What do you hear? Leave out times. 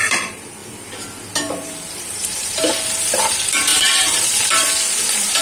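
Onion and garlic sizzling in hot oil in an aluminium pot while a metal slotted spoon stirs and scrapes them against the pot's bottom.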